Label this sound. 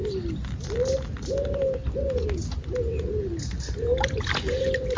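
pigeon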